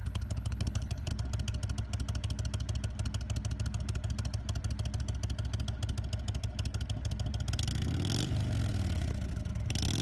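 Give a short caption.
Indian Chieftain's V-twin engine fitted with a Samson aftermarket muffler, idling steadily.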